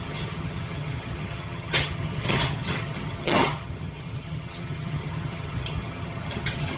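A few light clicks, then one sharp knock about halfway through and a few faint ticks after it, over a steady low hum.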